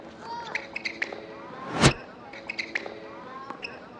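A tennis racket striking the ball once, hard, about two seconds in, on a forehand drive volley, with a few faint ticks before and after it.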